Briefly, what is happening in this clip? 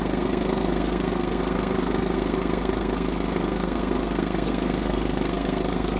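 Pasquali 945/601 mini tractor's diesel engine running steadily under load at full speed in third gear.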